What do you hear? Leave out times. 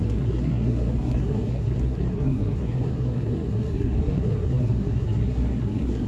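Steady low engine and road drone heard from inside a vehicle's cab while driving at highway speed.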